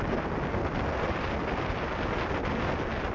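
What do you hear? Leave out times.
Wind buffeting an action camera's microphone on a motorcycle moving at highway speed: a steady, loud rush with no clear engine note above it.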